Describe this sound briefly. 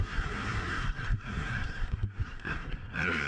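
Motocross bike engine revving hard and easing off again and again as the rider accelerates, shifts and brakes around a dirt track, heard from on board the bike.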